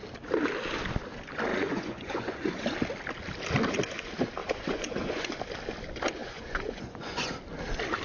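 A hooked fish thrashing at the surface beside a kayak, water splashing and sloshing irregularly, with scattered knocks and clicks.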